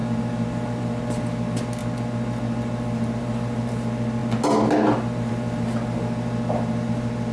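Compression tester gauge snapping onto its hose with the quick-disconnect coupler: a short double clack a little past halfway through, over a steady electrical hum.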